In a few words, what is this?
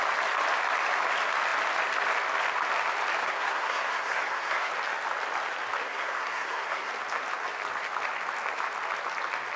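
applause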